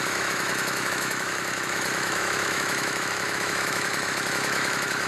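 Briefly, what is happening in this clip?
Small Yanmar KT30 two-stroke, air-cooled single-cylinder engine running steadily.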